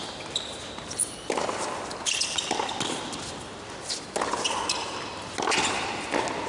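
Tennis ball struck back and forth by rackets in a hard-court rally, a sharp hit about every second with bounces between. Near the end the crowd breaks into loud cheering and applause.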